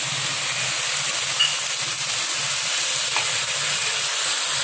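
Mutton pieces in masala sizzling in a pan on a gas stove with a little water added: a steady frying hiss, with a couple of faint clicks.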